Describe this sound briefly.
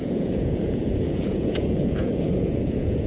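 Steady low rumble of wind and water on an action camera's microphone, with a couple of faint clicks.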